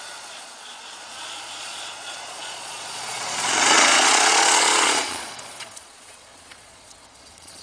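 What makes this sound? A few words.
truck engine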